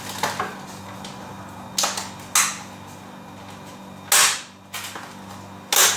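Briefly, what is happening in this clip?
Irregular sharp knocks and clicks, a spoon striking the rim and sides of a metal cooking pot, over a faint low steady hum.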